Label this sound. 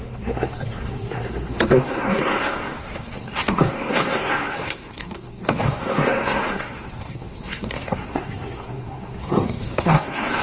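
water splash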